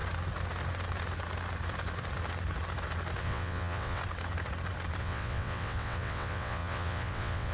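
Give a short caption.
Small motorcycle cruising at a steady speed: the engine's low hum under a constant rush of wind on the microphone, without any rise or fall in pace.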